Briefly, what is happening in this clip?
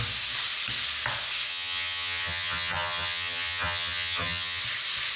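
Ground beef sizzling in a hot pan as a wooden spatula breaks it up and stirs it, with irregular scrapes and knocks of the spatula against the pan over a steady frying hiss.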